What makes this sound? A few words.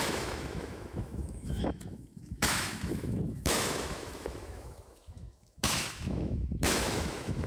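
fireworks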